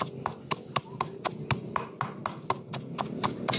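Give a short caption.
Wooden pestle pounding a yellow spice paste in a stone mortar.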